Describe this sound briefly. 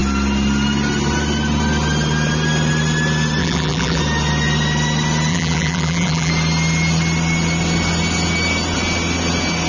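Perodua Myvi's 1.3-litre K3 four-cylinder engine with a bolt-on turbo, running steadily at around 2,000 rpm on a chassis dyno.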